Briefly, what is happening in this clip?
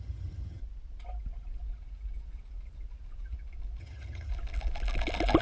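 Underwater recording: a low steady rumble.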